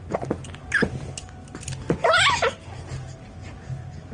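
Baby cooing: two short vocal sounds, then a longer coo that bends up and down in pitch a little over one and a half seconds in.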